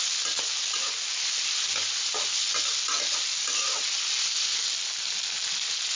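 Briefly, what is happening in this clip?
Onions and green chilies sizzling as they fry in oil in a wok.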